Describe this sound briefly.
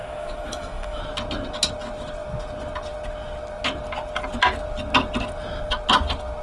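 Irregular small clicks, taps and clinks of a screwdriver and screws as a plastic switch box is fitted to a metal drill press head.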